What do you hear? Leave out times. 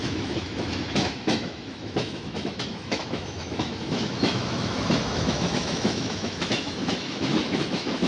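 Pakistan Railways passenger train running at speed, heard from inside a coach: a steady rumble and rush of track noise, with the wheels clicking irregularly over rail joints.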